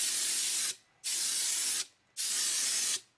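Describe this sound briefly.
Homemade venturi spray gun, a compressed-air blow gun drawing paint up a pen tube from a plastic cup, fired in repeated bursts of loud air hiss as it sprays.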